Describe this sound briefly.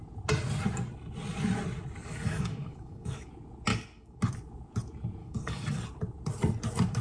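Spatula stirring a thick peanut butter and banana batter in a mixing bowl: rapid clicking and scraping in several bursts with short pauses between them.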